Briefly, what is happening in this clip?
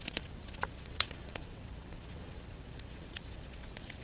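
Wild boars rooting and feeding right beside the camera: faint rustling with scattered short clicks and ticks.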